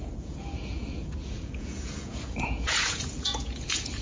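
Water poured from a bucket splashes briefly onto a concrete floor about three seconds in, rinsing a gutted spoon worm held in the hand, over a low steady background hum. A sharp click follows near the end.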